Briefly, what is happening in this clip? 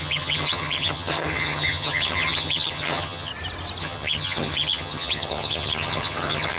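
Ducklings peeping: many short, high cheeps from several birds at once, overlapping without a break.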